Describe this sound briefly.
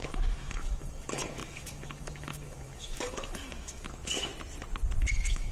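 Tennis balls struck by rackets and bouncing on a hard court during a rally.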